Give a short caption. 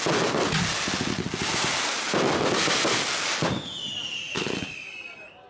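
Fireworks display.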